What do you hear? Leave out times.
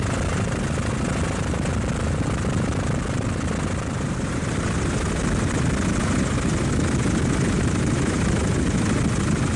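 Steady helicopter engine and rotor noise, heard from aboard the aircraft.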